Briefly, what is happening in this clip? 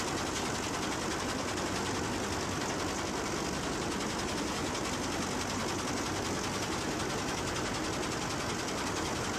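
Combine harvester with a sunflower header running while harvesting sunflowers: its engine and threshing machinery give a loud, steady, rapid mechanical clatter.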